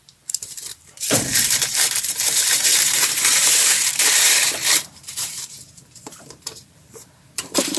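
Plastic wrapping of a Bentgo bento box crinkling and tearing as it is unwrapped: a dense rustle for about three and a half seconds starting near one and a half seconds in, then softer rustles and a couple of light clicks near the end.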